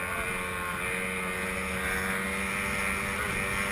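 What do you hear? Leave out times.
Racing outboard motor of an A-Stock hydroplane running at full throttle, heard onboard with rushing wind and water.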